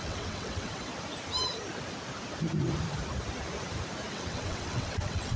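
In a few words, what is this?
wind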